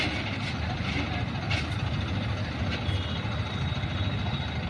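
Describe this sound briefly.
Diesel engine of a mobile crane running under load as it hoists a concrete slab.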